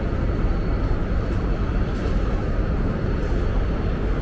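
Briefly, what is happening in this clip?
Steady low rumble of a large train-station concourse's ambient noise, with faint distant voices and a few brief clatters.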